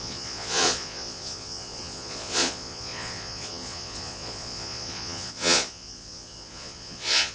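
Crickets chirring steadily, a continuous high drone, with four short rushes of noise rising above it at uneven intervals.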